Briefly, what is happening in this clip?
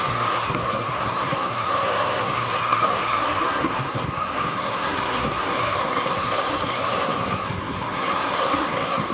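CNC milling machine running a program, its spindle and end mill giving a steady high whine over a constant machine noise as the tool works around a connecting rod.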